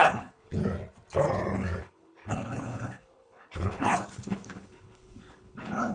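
Dogs growling in rough play: a run of about six short growls, each under a second, with the odd bark-like yap.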